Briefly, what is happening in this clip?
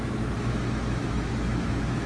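Steady low hum and hiss of a fan running, unchanging throughout.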